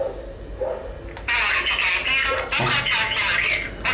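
A thin, high-pitched voice coming out of a mobile phone's small speaker, starting about one and a half seconds in and running on in a quick, wavering chatter.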